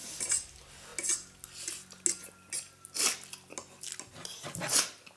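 Metal forks clinking and scraping against ceramic plates as noodles are eaten, in scattered short clicks with a louder clink about four and a half seconds in.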